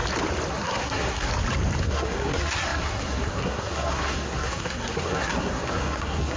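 Sea water splashing and lapping around a small boat over a steady low rumble, with scattered sharper splashes.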